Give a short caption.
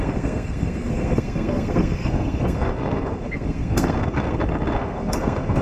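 Street traffic with a steady low rumble of engines and wind.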